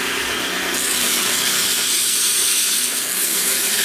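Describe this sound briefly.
Bandsaw running and cutting a wooden knife-handle scale.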